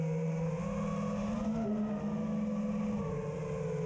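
FPV racing quadcopter's motors and propellers whining in flight, the pitch rising about a second in and falling back a little after three seconds as the throttle changes.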